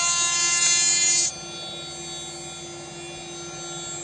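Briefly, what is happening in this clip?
CNC router spindle turning a 3.175 mm single-flute end mill at 16,000 rpm, milling aluminium, with a steady whine over a bright high hiss from the cut.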